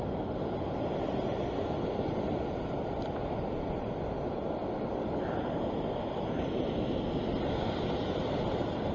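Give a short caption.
Ocean surf washing over a rock ledge: a steady rushing wash that swells gently now and then.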